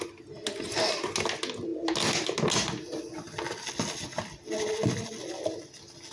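A packet of grated Parmesan handled and shaken out over a plastic mixing bowl: irregular crinkling rustles and light clicks, loudest about two seconds in.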